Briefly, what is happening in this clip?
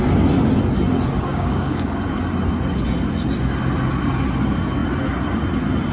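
Road traffic passing.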